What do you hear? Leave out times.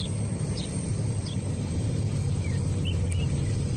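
Outdoor ambience.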